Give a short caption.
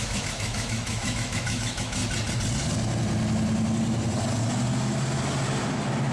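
Year One crate 350 V8 with a Holley carburetor, in a 1966 Chevy II Nova, running as the car pulls away at low speed.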